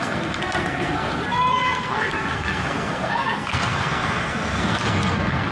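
Ice hockey rink during play: voices of spectators and players shouting over a steady hubbub, with a few sharp clacks of hockey sticks on the puck.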